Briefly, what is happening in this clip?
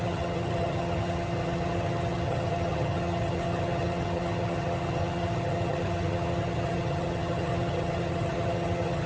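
Steady drone of a helicopter heard from inside the aircraft: a constant low hum with several fixed tones and a faint high whine above it, unchanging throughout.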